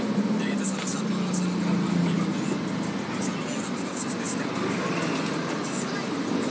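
Car cabin noise while driving slowly in traffic: a steady low engine and road rumble, with faint, indistinct talk underneath.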